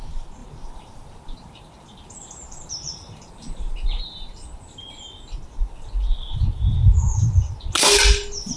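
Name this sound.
air rifle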